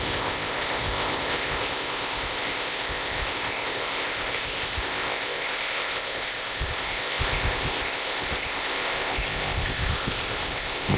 Sound effects > Natural elements and explosions
WATRFoun-Samsung Galaxy Smartphone, CU Huge, Sprays, Splashes, Distant Traffic Nicholas Judy TDC
Huge water fountain sprays and splashes with distant traffic.